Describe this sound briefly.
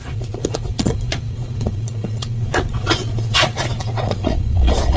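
Metal pincers gripping and pulling nails out of the heel of a leather boot.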